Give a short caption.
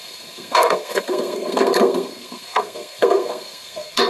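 Wrench turning a threaded fitting on a fuel filter head: a series of clicking, creaking strokes, about five in all.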